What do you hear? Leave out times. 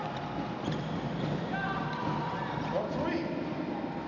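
Basketball game sound: a ball bouncing on the hardwood court, with repeated short impacts over indistinct voices from players and spectators in the hall.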